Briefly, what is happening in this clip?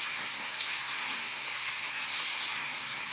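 A steady hiss with a few faint, scattered clicks and smacks of people chewing and eating with their hands.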